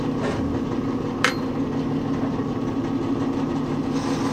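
Steady motor hum with short metal-on-metal scrapes and one sharp metallic click about a second in, as a drill bit is pulled from and snapped into a Wahlstrom quick-change drill press chuck.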